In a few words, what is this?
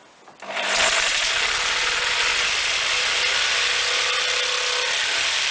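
power tool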